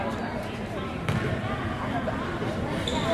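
A basketball bouncing on a hardwood gym floor at the free-throw line, with one sharp bounce a little before halfway, over voices echoing in the gym.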